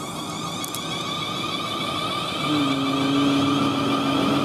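Siemens Desiro Class 450 electric multiple unit pulling out of the platform: a steady multi-tone whine from its traction equipment over wheel and rail rumble. A lower hum joins about three seconds in as the motor coaches pass, and the sound grows louder.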